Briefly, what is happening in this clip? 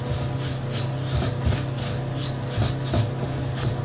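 Silicone spatula stirring shredded coconut and egg in a glass bowl.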